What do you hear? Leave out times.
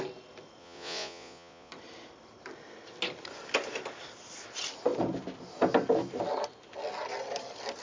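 Lumber boards knocking and scraping against each other as a board is laid across the tabletop boards and shifted into position.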